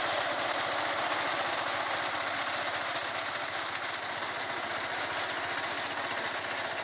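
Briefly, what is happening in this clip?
Captain mini tractor's engine running under load while its front-mounted reaper's cutter bar clatters steadily through standing dry grain.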